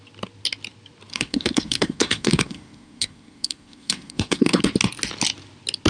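Computer keyboard typing: keys clicking in quick, irregular runs, with a short pause about halfway through.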